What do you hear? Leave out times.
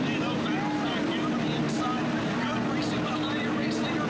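A pack of NASCAR Camping World Truck Series V8 race trucks running laps on a dirt oval, a steady engine drone with no letup.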